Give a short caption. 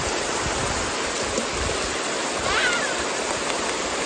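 Shallow creek running steadily over rocks.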